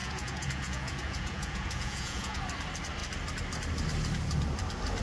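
A pack of road-racing bicycles whirring past with rapid, irregular clicking, over a steady low engine rumble. The engine rumble grows louder about three and a half seconds in, as the race's team cars and motorcycles go by.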